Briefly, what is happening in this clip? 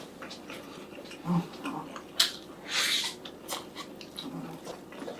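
Close-miked eating of a glazed fried chicken thigh: bites, wet chewing and lip smacks in irregular sharp clicks, with a few short low hums from the eater.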